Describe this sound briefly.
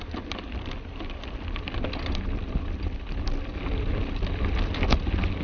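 Mountain bike ridden over forest singletrack, heard from a camera mounted on the bike: a steady rattle and crunch of tyres and frame over the rough trail, with frequent knocks and a low wind rumble on the microphone.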